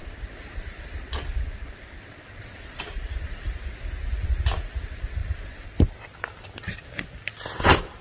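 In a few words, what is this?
hoe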